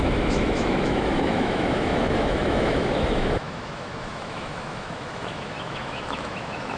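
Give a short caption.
Small canister gas stove burner hissing steadily.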